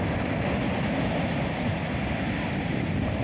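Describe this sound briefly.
Strong wind buffeting the microphone over rough surf breaking and washing up the beach.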